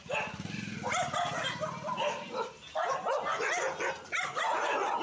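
Several street dogs barking at once in overlapping barks, the barking becoming denser and almost continuous about three seconds in.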